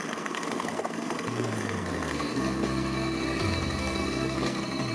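Clay brick making machine running: a steady mechanical drone from its drive, its pitch dipping and recovering a few times as the load changes.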